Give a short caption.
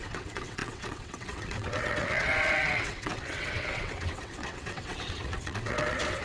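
Sheep and lambs bleating, about eight separate calls spread through the time, over a steady low hum.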